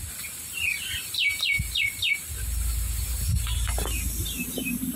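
A bird calling: a quick run of four high chirps, each dropping in pitch, about three a second, then a few fainter chirps, over a low rumble.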